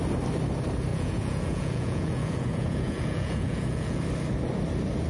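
Steady wind buffeting the microphone over the running engine and road noise of a motorbike on the move, unbroken throughout.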